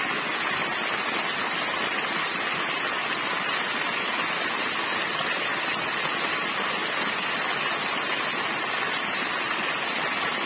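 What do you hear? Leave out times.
Small waterfall splashing steadily onto rock and into a shallow pool: a constant, even rush of falling and churning water.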